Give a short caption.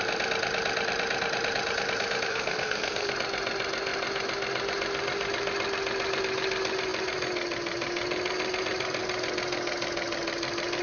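Singer Model 513 sewing machine running with its underside open.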